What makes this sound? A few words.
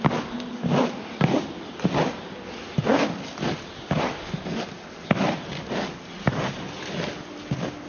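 knocks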